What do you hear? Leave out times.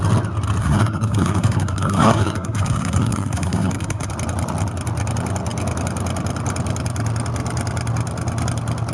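Supercharged V8 of a dragster idling loudly and steadily.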